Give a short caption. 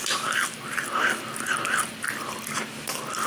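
Crackers spread with cream cheese being bitten and chewed right at the microphone.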